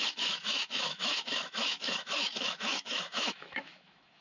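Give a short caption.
Hand saw cutting firewood in three bouts of quick, even back-and-forth strokes.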